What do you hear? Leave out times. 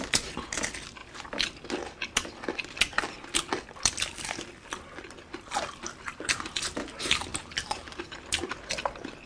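Close-up eating sounds of people biting and chewing crispy bagnet, deep-fried pork belly, by hand: a steady run of short crunches and wet chewing clicks.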